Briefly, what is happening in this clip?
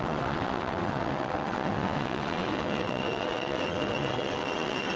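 Pittsburgh light rail car running into the station.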